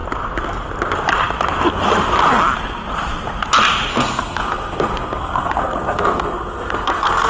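Scattered sharp clacks and thuds of inline hockey play, sticks and puck striking and hitting the boards, over a steady low rink rumble, with indistinct voices.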